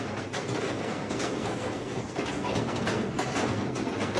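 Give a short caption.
Double-deck car-transport train wagons rattling and clacking in a continuous clatter.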